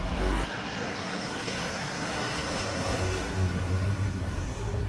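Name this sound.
engine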